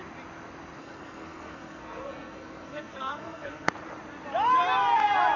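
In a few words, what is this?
cricket bat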